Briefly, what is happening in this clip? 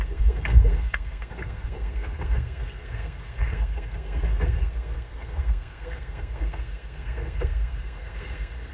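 Water rushing and slapping along the hull of a Musto Skiff sailing dinghy under way, over a low rumble of wind on the microphone, with a few short thumps.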